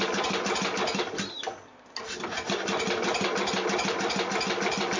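Starter-generator cranking a cast-iron Briggs & Stratton single-cylinder engine through a belt, choked and unprimed. It turns over fast in two runs with a short break about two seconds in, and never catches.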